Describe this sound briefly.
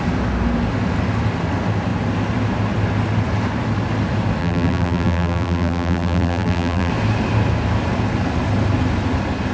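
Kromhout 3LSD engine of a small workboat running steadily under way, heard across open water with some wind on the microphone.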